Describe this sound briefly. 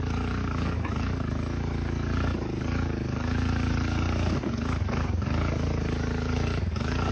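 Small ATV engine running under load as it climbs wooden steps, the revs rising and falling again and again, with a few sharp knocks of the tyres hitting the steps.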